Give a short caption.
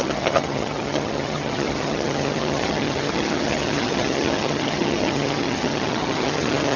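Fast mountain river running over boulders: a steady rush of whitewater.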